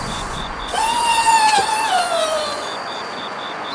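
Crickets chirping steadily in a rapid even pulse, and about a second in a single drawn-out animal call that holds its pitch and then slides down, lasting almost two seconds.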